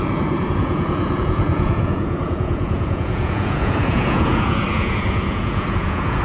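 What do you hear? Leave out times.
Highway traffic passing close by, vehicles swelling and fading one after another, several with a falling pitch as they go past.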